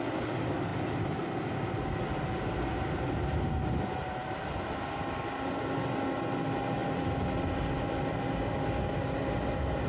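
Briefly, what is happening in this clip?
Caterpillar D6 crawler bulldozer running and travelling over dirt: a steady diesel drone with the clatter of its steel tracks.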